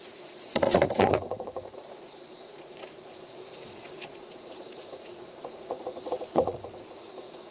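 A plywood board set down on a wooden table with a brief clatter about half a second in. Around five and a half to six and a half seconds in come a few light knocks and clicks as a spiked metal insert is fitted into a hole in the board. A steady high whine runs underneath.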